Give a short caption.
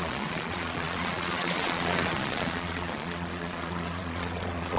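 A steady wash of water and wind noise.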